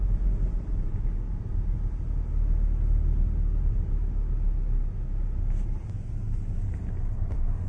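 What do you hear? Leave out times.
Steady low engine and road rumble heard inside the cabin of a Suzuki car driving slowly.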